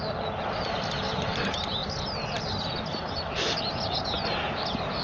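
Small songbirds chirping and singing over a steady outdoor hiss, with a short rush of noise about three and a half seconds in.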